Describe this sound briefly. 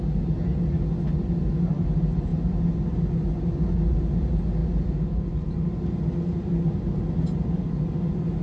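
Airbus A320 cabin noise while taxiing after landing: the jet engines at idle make a steady low drone with a constant hum, heard inside the cabin beside the wing.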